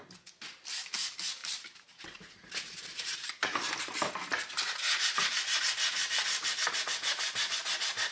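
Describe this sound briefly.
Sandpaper rubbed by hand over the plastic housing of an old electric drill.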